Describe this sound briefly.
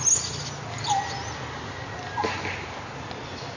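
Macaque monkeys calling.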